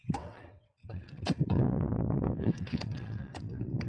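Gravel bike rolling over cracked, patched asphalt: a steady tyre and road rumble with sharp knocks and rattles as it hits bumps, starting about a second in after a near-silent moment.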